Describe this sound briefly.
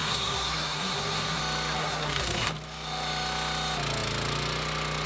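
Small gas engine of a hydraulic log splitter running, its pitch dropping and recovering several times as the ram is loaded pushing the wedge through an oak round.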